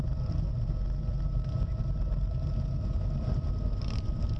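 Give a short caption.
Steady low rumble of a Harley-Davidson Road King's V-twin engine mixed with the many motorcycle engines around it riding slowly in a pack. A thin steady whine sits over the rumble, with a few sharp clicks.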